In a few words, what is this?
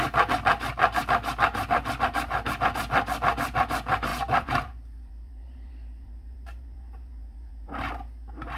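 cheese grater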